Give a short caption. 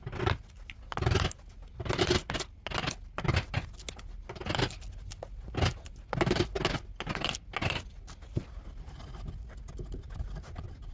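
Hammer striking a chisel to chop bark and wood from the edge of an oak slab.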